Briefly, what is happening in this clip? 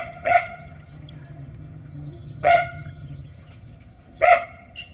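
An adult dog barking in short, sharp barks, about eight in all.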